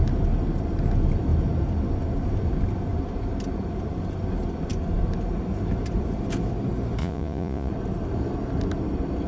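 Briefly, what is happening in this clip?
Car interior noise while driving: a steady engine and road rumble.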